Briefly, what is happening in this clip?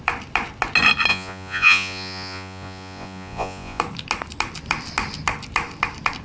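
A kitchen knife cutting through a set semolina pudding, its blade clicking against the bottom of a glass baking dish in quick runs of small clinks.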